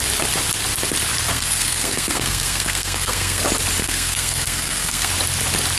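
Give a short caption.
Steady rain falling, with scattered individual drops ticking out against the hiss, over a low rumble.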